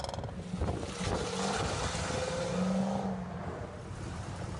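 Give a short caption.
Muscle cars, among them a Dodge Challenger, pulling away one after another and accelerating hard. Their engines rev up in several rising sweeps as each one passes.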